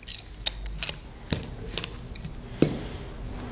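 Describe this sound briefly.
A wrench clicking and tapping on the bottom plug of a Cla-Val CRL-60 pressure relief pilot as the plug is loosened.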